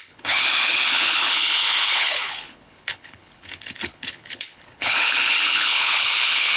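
Cordless electric screwdriver backing out screws from a plastic speaker bezel: two runs of the motor, each about two seconds long and winding down in pitch as it stops. Small clicks and knocks come between the runs.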